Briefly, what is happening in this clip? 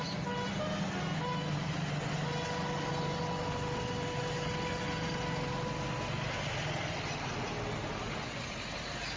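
Motorcycles and convoy vehicles drive up with their engines running.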